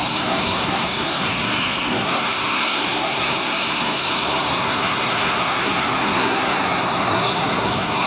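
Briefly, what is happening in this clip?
English Electric Lightning's twin Rolls-Royce Avon turbojets running loud and steady while the jet taxis, with a thin high whine over the roar.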